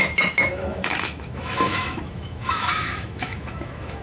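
A small hammer tapping metal on a donkey pump, about five light, ringing strikes a second, which stop under a second in. Then metal pump parts clink and scrape as they are handled.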